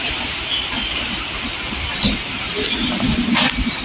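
Red LHB passenger coaches of a departing express rolling past on the station track: a steady rumble of wheels on rail, with a brief high squeal about a second in and sharp clatters near the end.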